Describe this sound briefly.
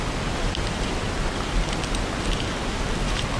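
Climbing hardware being handled: a handful of sharp metallic clicks and clinks from carabiners and rigging on the harness as the climbing rope is worked, over a faint steady hiss.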